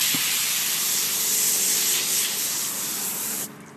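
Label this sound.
hose spray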